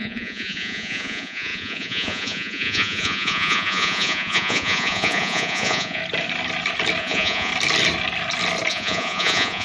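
Liquid in a glass beaker churning and splashing as a magnetic stirrer's stir bar spins it at about 1700 rpm, a steady watery rushing that grows louder about two and a half seconds in.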